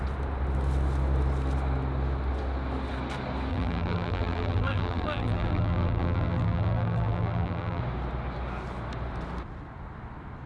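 Steady low drone of an engine running, like a motor vehicle or road traffic, swelling a little around the middle and cutting off abruptly about nine seconds in.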